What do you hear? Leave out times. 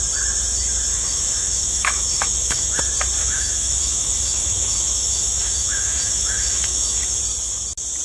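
Steady high-pitched insect chorus in tropical forest, droning without a break over the low rush of the river.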